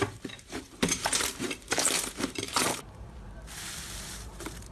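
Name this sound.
slime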